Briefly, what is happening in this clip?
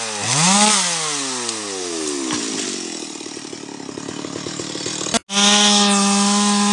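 Stihl MS 250 two-stroke chainsaw cutting through sengon wood. In the first part the engine is revved up and let back down several times in quick succession.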